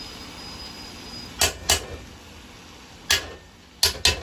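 Perforated metal skimmer spoon knocking against an aluminium cooking pot as rice is spread and levelled. There are two sharp clinks about one and a half seconds in, one more about three seconds in, and three quick ones near the end.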